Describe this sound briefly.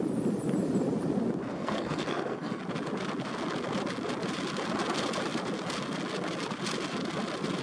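Steady road and wind noise of a moving vehicle: a low, even rumble.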